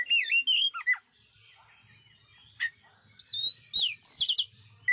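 Oriental magpie-robin (kacer) singing: a held whistle followed by quick sweeping whistled notes in the first second, a lull, then another burst of rising and falling notes about three and a half seconds in.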